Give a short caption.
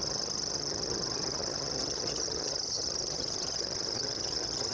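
Common grasshopper warbler (Locustella naevia) reeling.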